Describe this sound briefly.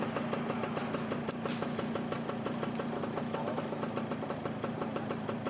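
An engine idling steadily nearby, with a low hum and a fast, even ticking beat.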